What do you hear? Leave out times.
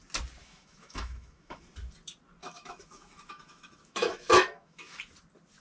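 Metal utensils and dishes clattering: irregular clinks and knocks against pots and plates.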